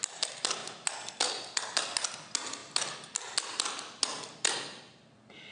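Clogging shoe taps striking a hardwood floor in a quick, even run of clicks, the dancer stepping four clogging basics (double step, rock step); the taps stop a little before the end.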